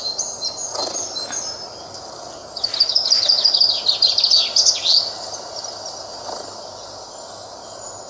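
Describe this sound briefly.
Birdsong from a bird video playing on a tablet.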